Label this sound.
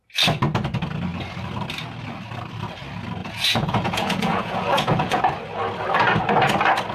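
spinning top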